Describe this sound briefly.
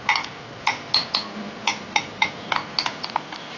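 A metal spoon clicking and scraping against a bowl as wheat flour is knocked out into a blender jug.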